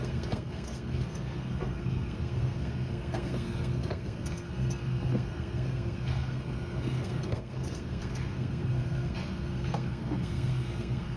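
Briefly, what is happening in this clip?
Automated stacker and production-line machinery running: a steady low hum with frequent irregular clicks and knocks throughout.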